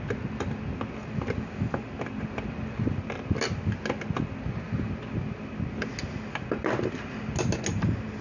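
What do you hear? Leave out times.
Needle-nose pliers tightening small nuts on the metal terminal bolts of a plastic fence charger case: scattered small metal clicks and taps.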